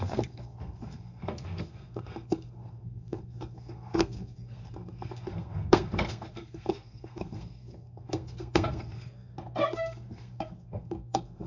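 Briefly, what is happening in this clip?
Pincers gripping and pulling at the heel seat and sole of a Red Wing Iron Ranger boot, working them loose: a run of irregular clicks, snaps and creaks over a steady low hum.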